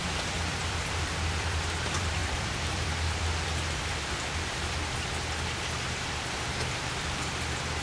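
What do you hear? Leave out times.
Steady rain falling on a wet wooden deck, an even hiss of drops.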